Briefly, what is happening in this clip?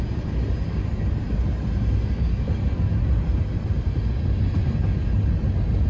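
Freight train cars rolling past on the rails.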